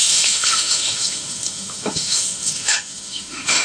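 Metal spatula scraping fried fish out of a hot pan onto a ceramic plate while the oil still sizzles softly. A few sharp scrapes and clinks of metal on pan and plate come in the second half.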